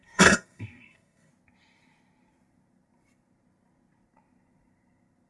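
A person coughs sharply once, with a second, softer cough about half a second later. A faint steady low hum runs underneath.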